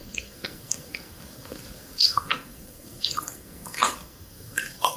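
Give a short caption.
Close-miked ASMR chewing of a soft chocolate dessert.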